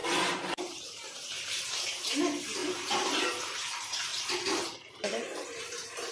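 Thick chicken curry boiling in a clay pot: a steady, dense bubbling hiss, with a brief lull near the end.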